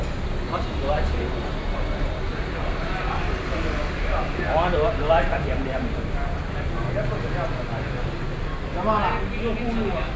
Traffic Sound, Noon break, Convenience Store, Workers break